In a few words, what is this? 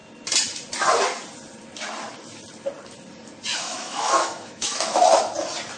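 stirring pot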